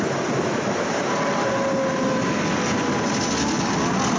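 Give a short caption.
Tram running on its rails, heard on board.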